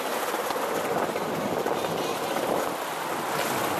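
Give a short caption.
Skateboard wheels rolling along a plank-decked boardwalk: a steady rumble with faint scattered clicks from the deck joints.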